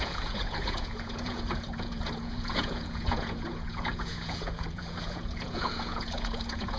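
Water swishing and lapping along the hull of a Welsford Navigator small sailboat under way, with many small irregular splashes and a faint steady low hum underneath.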